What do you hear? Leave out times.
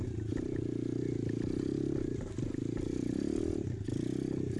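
2020 Apollo RFZ Open 125cc pit bike's single-cylinder four-stroke engine running under load while climbing a rough trail, its pitch rising and falling over and over with the throttle.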